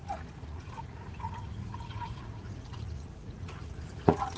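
Water running faintly from a kitchen tap into a cup, with a thin ringing tone as the cup fills. The water stops near the end and a single knock follows.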